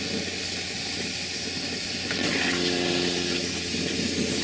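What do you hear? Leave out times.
Stuart Major Beam model steam engine running on steam: a steady soft hiss of escaping steam with no distinct exhaust beat, the engine being very precise and quiet.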